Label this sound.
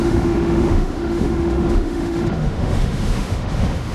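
motorboat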